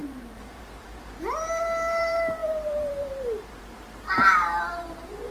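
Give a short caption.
Domestic cats in a standoff, yowling.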